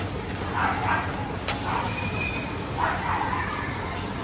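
An egg-and-oyster omelette sizzling on a flat-top griddle, with steel spatulas clicking and scraping against it as it is folded. Several short high-pitched calls ring out over it, about a second in, at two and three seconds, and loudest just before the end.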